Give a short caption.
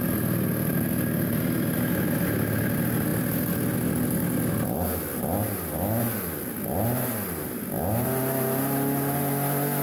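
Chinese 52cc two-stroke chainsaw, fitted with a replacement cylinder and piston kit, running on the floor with its throttle blipped repeatedly.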